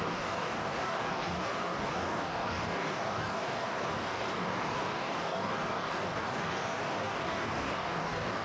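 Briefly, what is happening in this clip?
Steady rushing noise of airflow and engines heard from inside an aerial-refueling tanker's boom-operator pod while the boom is connected to an F-22 Raptor.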